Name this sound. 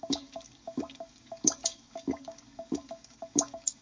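clicks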